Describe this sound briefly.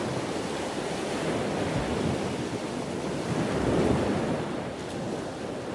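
Wind buffeting a microphone held low over the sea, with water sloshing and splashing around it.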